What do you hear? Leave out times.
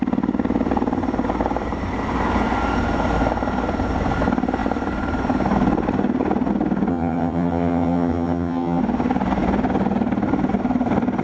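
Erickson S-64 Air Crane helicopter running: steady turbine whine over the heavy rumble of the rotors, holding steady throughout.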